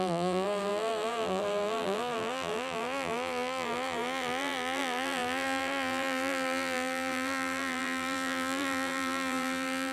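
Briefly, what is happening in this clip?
Small pulling tractor's engine at full throttle, dragging a weight-transfer sled.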